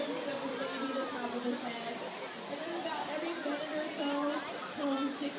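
People's voices and chatter over the steady rush of falling water from a pool waterfall.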